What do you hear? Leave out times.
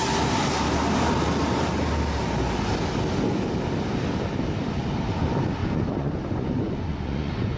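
Jet noise from an SAS Airbus A330's two turbofan engines as it passes low overhead on final approach, a loud rushing roar with a faint whine.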